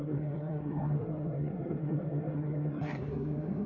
Inside the beautiful old theatre building. The sound of the audience first clapping then watching noisily the beginning of a dance show.
international city scapes - social ambiences and topographic field recordings